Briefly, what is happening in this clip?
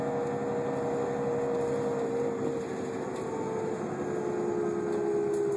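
Irisbus Citélis 12 city bus with a Voith automatic gearbox, heard from inside while under way: the drivetrain runs with a steady whine.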